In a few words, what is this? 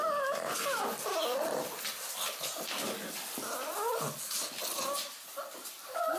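puppy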